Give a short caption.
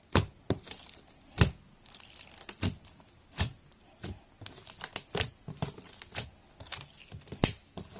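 Glossy slime being poked and pressed with fingertips on a tabletop, giving a dense, irregular string of sharp clicks and pops.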